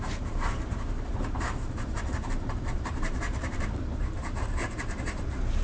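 Flat watercolour brush stroking and scratching across damp watercolour paper in quick short strokes, several a second, softening and blending a wet wash.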